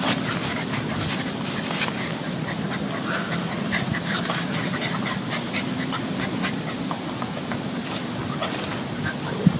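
Beagle panting close to the microphone, with scattered light clicks and rustles.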